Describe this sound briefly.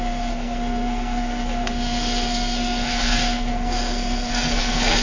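Electric pottery wheel motor running with a steady hum and a higher whine.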